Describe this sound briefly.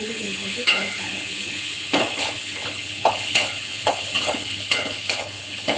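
Metal spatula stirring and scraping in a metal kadai while onions and chopped flat beans (avarakkai) fry and sizzle in oil.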